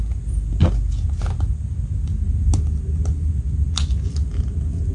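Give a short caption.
Lego plastic pieces being handled and pressed together: scattered sharp, irregular clicks and light clatter.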